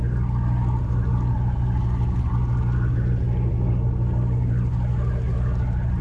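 Boat's engine running steadily, a constant low drone with no revving.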